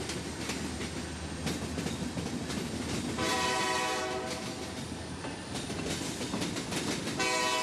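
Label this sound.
freight train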